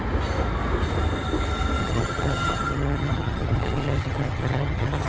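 Freight train pulling slowly away into the station, a steady low rumble of wheels on rail, with thin high wheel squeal for a couple of seconds near the start.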